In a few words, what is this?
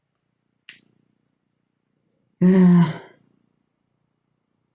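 throat clearing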